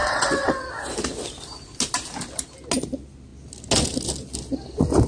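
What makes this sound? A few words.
rooster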